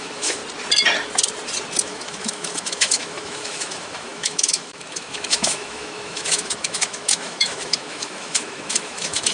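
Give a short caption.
Irregular small taps, clicks and rustles of hands and a paintbrush working gouache paint onto a strip of cotton fabric on a plastic sheet, over a faint steady hum.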